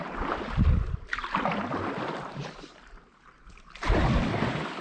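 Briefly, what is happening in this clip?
Stand-up paddleboard paddle strokes in river water.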